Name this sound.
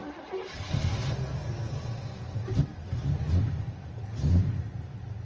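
car engine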